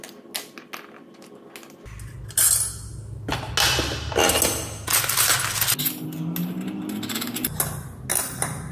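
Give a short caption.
Loose steel washers and small hardware clinking and rattling in a plastic tub as hands pick through them.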